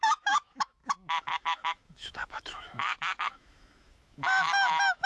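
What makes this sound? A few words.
goose call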